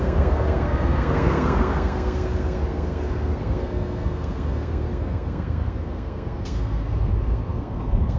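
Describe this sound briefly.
Road traffic on a city bridge.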